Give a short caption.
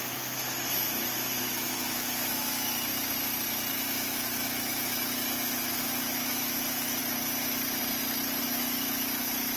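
Ducar SM310 portable bandsaw mill's small engine running steadily.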